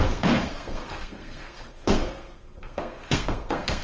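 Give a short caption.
High-heeled shoes knocking and stomping on a hardwood floor in irregular footwork, a string of sharp clacks and thuds.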